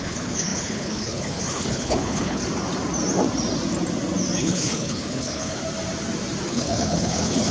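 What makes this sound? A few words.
bird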